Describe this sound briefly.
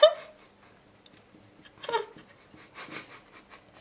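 Person laughing in several separate bursts with breathy pauses.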